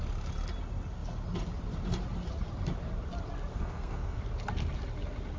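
Wind buffeting the camera microphone outdoors: an uneven low rumble, with a few faint clicks.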